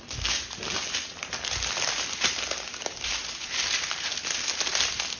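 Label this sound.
plastic bag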